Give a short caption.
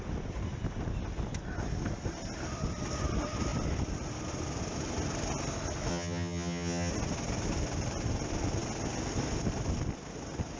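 Onboard sound of a go-kart at racing speed: the kart's engine running hard under heavy wind rush on the microphone.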